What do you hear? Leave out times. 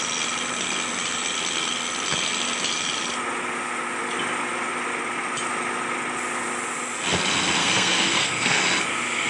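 Belt-driven wood lathe running steadily with a constant hum, spinning a wooden cot-leg blank.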